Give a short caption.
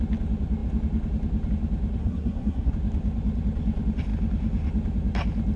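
ATV (quad) engine running steadily and low.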